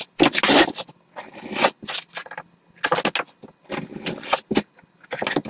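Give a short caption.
A knife blade drawn through sheet leather in short, irregular scraping cuts, stopping and starting throughout, with the stiff leather sheets rustling as they are shifted between cuts.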